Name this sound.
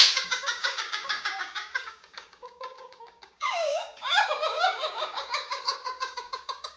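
laughter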